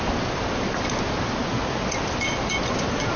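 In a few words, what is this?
lantern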